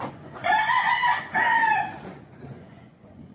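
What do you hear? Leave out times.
Rooster crowing.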